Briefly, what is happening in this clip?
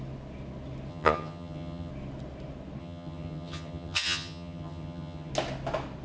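Pro'sKit CP-367A automatic wire stripper gripping and stripping insulation off the blue lead wires of a toroidal transformer.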